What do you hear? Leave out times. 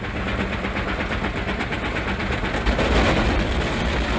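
Industrial waste shredder running steadily with a heavy, continuous grinding rumble as its cutter shafts chew through mixed plastic waste and a steel-caged IBC tote.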